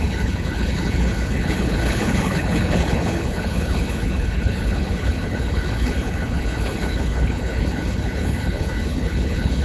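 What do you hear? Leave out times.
A freight train of covered hopper cars rolling through a grade crossing.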